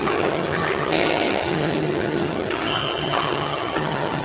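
Badminton hall ambience: a steady murmur of spectators with a few light knocks. A brief high squeak comes near the end, like shoes on the court mat.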